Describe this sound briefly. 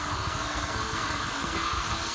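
Blast-cabinet nozzle spraying plastic media at a cast-aluminium Porsche 928 S4 camshaft cover: a steady, loud hiss of compressed air and grit over a low rumble.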